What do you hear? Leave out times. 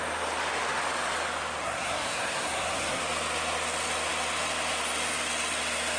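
Diesel trucks passing close by one after another, their engines running under the noise of tyres on the road.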